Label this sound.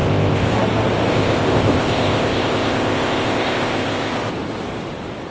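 rushing noise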